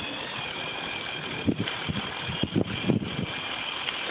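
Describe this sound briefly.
Small electric motor of a Lego Technic trial truck whining steadily through its gear reduction, with irregular low thumps.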